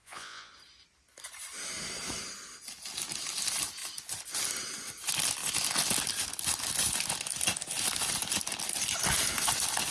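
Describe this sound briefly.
Thin white protective wrapping crinkling and rustling as it is pulled off a small drone by hand.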